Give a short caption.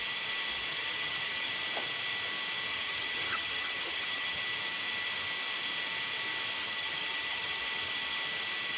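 Steady hiss with a few faint, constant high whine tones underneath: recording self-noise from a camera's built-in microphone and circuitry.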